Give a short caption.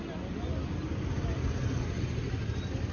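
Steady low street-traffic rumble with wind on the microphone and faint voices.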